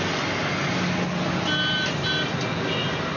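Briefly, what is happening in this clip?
Steady road traffic noise from passing vehicles.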